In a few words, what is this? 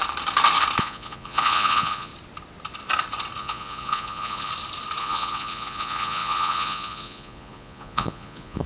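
coins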